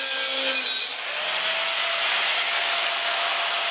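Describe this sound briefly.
Hammer striking steel in three quick runs of about eight or nine ringing blows each, bending the tabs of a round steel plate over rods held in a vise.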